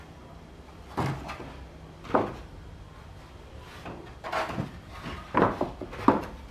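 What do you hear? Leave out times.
Long wooden planks knocking and clattering against each other as they are shifted by hand in a rack against a wall.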